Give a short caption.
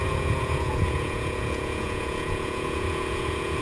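Go-kart engine running at speed on track, heard from on board the kart.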